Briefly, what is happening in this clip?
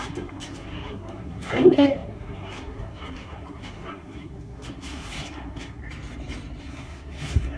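A dog wearing an inflatable cone collar moving about a room with wooden floors, making scattered light clicks and taps.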